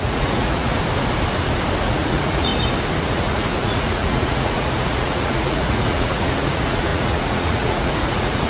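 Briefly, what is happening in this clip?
Steady rushing outdoor ambience, an even noise like wind or distant running water.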